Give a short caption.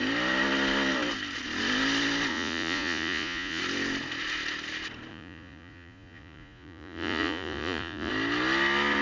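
Enduro motorcycle engine revving repeatedly, its pitch sweeping up and down.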